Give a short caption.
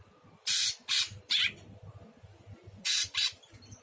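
Caged cucak cungkok leafbird singing in bursts of very harsh, scratchy notes, two to six in quick succession, with short pauses between.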